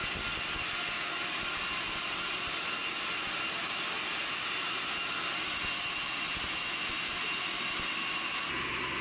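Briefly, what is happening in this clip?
Band sawmill running: steady machine noise with an even high-pitched whine.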